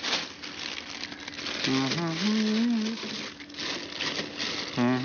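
Plastic snack wrappers crinkling and rustling as a bag is rummaged through, with two drawn-out wordless voice sounds from a man, about one and a half seconds in and near the end.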